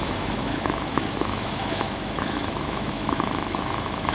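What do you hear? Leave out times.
Young kitten purring in bouts with short pauses, close to the microphone.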